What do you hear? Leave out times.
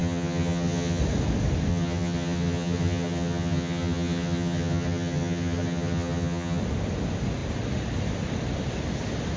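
Big surf breaking, a steady low rumble of waves with wind on the microphone.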